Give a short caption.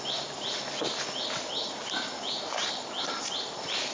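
Rainforest ambience.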